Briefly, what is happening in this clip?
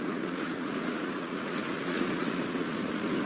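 Steady rushing outdoor background noise that stays even throughout, with no distinct calls or knocks.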